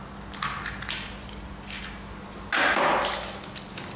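A folded paper slip being unfolded by hand: a few faint crinkles, then a short, louder rustle about two and a half seconds in.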